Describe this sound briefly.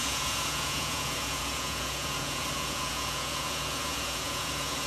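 Sawmill machinery running steadily.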